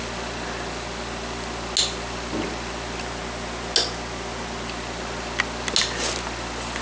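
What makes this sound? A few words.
relay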